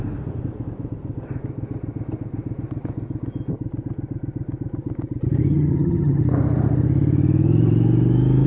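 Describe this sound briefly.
Motorcycle engine running at low revs with a fast, even putter while the bike rolls through a junction.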